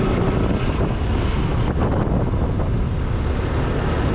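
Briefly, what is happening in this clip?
Motorcycle engine running on the move, its note shifting a few times with the throttle, over a steady rush of wind and road noise.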